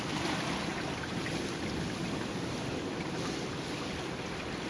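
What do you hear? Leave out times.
Ocean surf breaking and churning among shoreline rocks.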